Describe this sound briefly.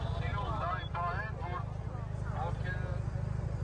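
A large street crowd of marchers, many voices talking and calling out at once.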